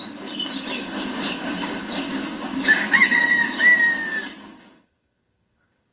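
Mill Creek Entertainment logo sound heard through a TV speaker: running water with birds chirping, the chirps strongest about three seconds in, fading out about five seconds in.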